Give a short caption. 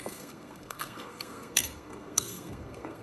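Metal spoons clinking and scraping on steel plates while noodles are eaten, with a few sharp isolated clinks.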